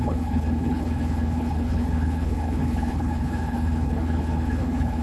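An open passenger boat's engine running steadily underway, heard from on board: a continuous low hum with an even, rapid pulse.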